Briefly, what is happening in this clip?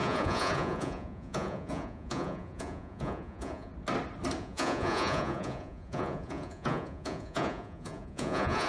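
Murray lawn tractor's starter circuit clicking again and again as the key is turned.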